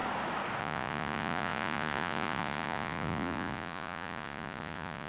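City street traffic: a steady noise of cars going by, easing off about three and a half seconds in, with a low engine hum near the middle.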